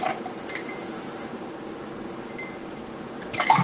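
Vodka poured from a bottle into a glass container over ice cubes: faint, steady pouring.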